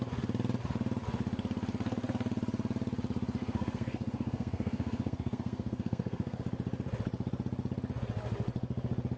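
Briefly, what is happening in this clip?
Motorcycle engine running steadily at a low, even speed as the bike rides slowly through floodwater.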